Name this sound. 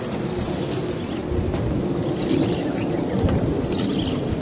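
bird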